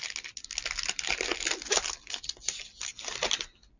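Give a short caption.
A trading-card pack's wrapper being torn open.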